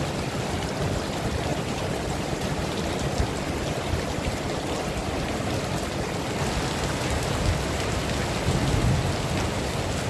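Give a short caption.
Heavy rain falling steadily.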